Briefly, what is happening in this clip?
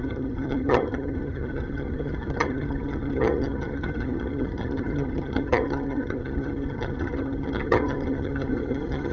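Bicycle rolling over pavement, heard through an action camera's sealed waterproof case: a steady muffled rumble with frequent irregular clacks and knocks from bumps passed through the bike frame.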